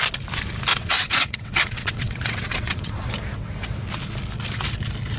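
Clear plastic wrap around a boxed phone crinkling and tearing under the fingers. There are several sharp crackling rustles in the first two seconds, then softer handling of the wrap.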